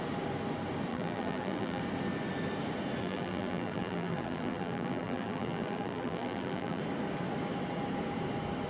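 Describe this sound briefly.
Fokker 70's twin tail-mounted Rolls-Royce Tay turbofans running at taxi power: a steady jet rush with an engine whine.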